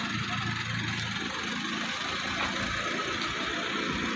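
Pickup truck engine idling steadily, with one sharp click about two and a half seconds in.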